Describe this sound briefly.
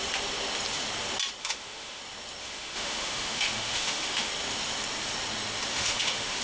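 Pot of mochi kinchaku simmering on a stove, a steady hiss with occasional sharp metal clinks from the pot and lid.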